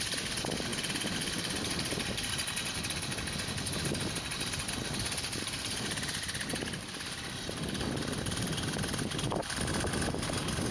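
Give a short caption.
Paramotor (backpack engine driving a pusher propeller).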